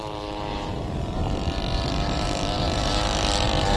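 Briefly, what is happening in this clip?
Propeller engine of a radio-controlled scale Hawker Hurricane running steadily in flight.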